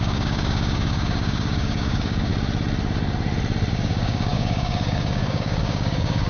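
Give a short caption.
Two-wheel power tiller's single-cylinder diesel engine running steadily under load as it works through paddy mud.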